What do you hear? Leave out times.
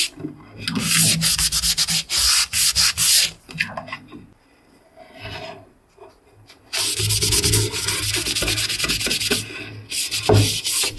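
A hand-held pad rubbed fast back and forth along an oiled wooden axe handle, working the oil finish into the wood.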